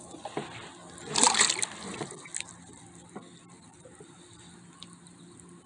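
A crappie splashing into lake water as it is put over the side of a kayak, one splash about one and a half seconds in, followed by small sloshes and trickles of water.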